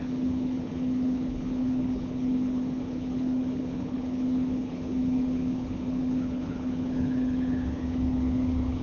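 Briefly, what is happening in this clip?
Inside a Siemens S200 light rail car with Siemens IGBT-VVVF motors.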